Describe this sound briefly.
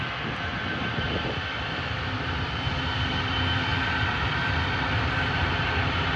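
Antonov An-124's four turbofan engines running as the freighter taxis after landing.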